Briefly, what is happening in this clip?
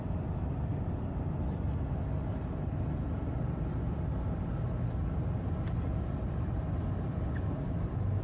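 Steady low outdoor rumble from a large gathering in the open air.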